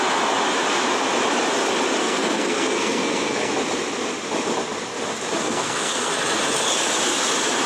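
A train passing at speed close by, hauled by a diesel locomotive and carrying the Pop ETR 104 unit: a loud, steady rush of wheels on rails and moving air. The noise dips briefly about halfway through, then builds again as the Pop goes by.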